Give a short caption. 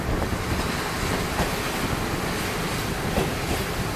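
Passenger train coaches rolling into a station.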